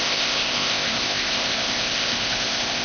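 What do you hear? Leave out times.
Gokak Falls on the Ghataprabha River: a steady rush of heavy water pouring over the cliff.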